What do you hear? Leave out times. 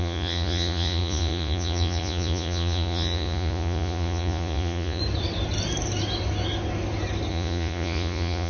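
Small birds chirping in short high calls.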